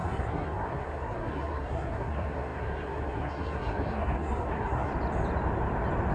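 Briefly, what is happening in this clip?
Wind buffeting the microphone outdoors: a steady, rumbling noise with no break.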